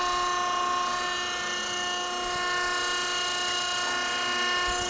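DiAcro hydra-mechanical press brake's electric motor and hydraulic pump running idle, freshly switched on: a steady machine whine made of several fixed tones.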